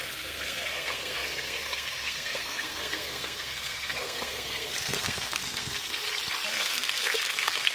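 Hot oil sizzling in a wok, a steady frying hiss that grows louder and more crackly near the end.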